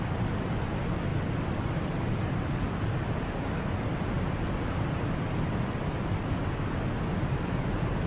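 Rushing water of a waterfall: a steady, unbroken rush.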